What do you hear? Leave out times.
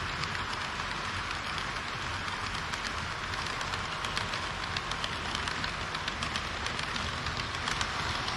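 HO gauge model trains running on sectional track: a steady rolling whirr of metal wheels on rail.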